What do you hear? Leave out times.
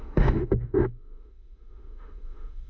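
Sound from an underwater camera in a river: muffled knocks and scrapes as the camera is moved along the riverbed.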